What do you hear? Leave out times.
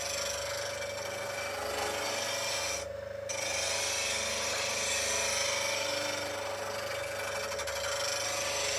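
Axminster Trade slow-speed bench grinder running with a steady hum while a steel woodturning tool held in a sharpening jig is ground against its wheel, giving a steady rasping hiss.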